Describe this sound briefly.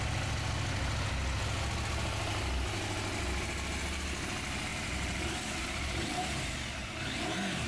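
Husqvarna 901 Norden's 889 cc parallel-twin engine idling steadily.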